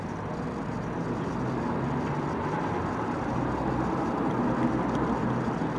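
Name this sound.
ambient noise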